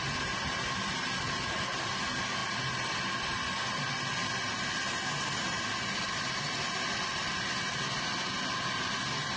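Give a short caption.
USATC S160 steam locomotive No. 5820 venting steam with a loud, steady hiss that holds unchanged throughout.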